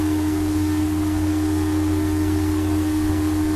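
Steady background hum: a constant low drone with a steady pitched tone above it, unchanging throughout.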